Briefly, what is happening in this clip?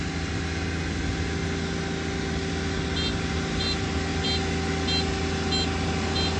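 Kubota Dynamax ER470 combine harvester's diesel engine running steadily with its unloading auger working, a constant hum that grows gradually louder.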